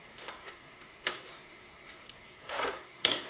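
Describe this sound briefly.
Graphics card being fitted into a Mac Pro's expansion slots: irregular clicks, knocks and scrapes of the card and its metal bracket against the case as it is worked into place.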